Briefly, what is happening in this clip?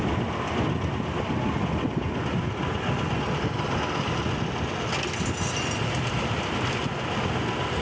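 Concrete mixer with a built-in material hoist running steadily: a continuous, loud machine sound with no pauses.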